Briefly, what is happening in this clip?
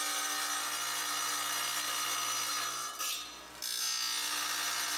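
Tabletop tile saw's diamond blade grinding through ceramic tile in a series of passes for close parallel relief cuts that rough out a circle. Each cut is a loud grinding over the motor's steady hum, dropping back to the hum in the short gaps between passes.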